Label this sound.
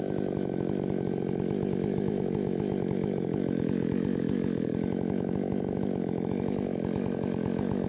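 chainsaw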